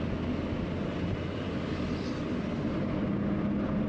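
Steady engine and road noise of a moving car, heard from inside the cabin, with a low engine hum that grows stronger about three seconds in.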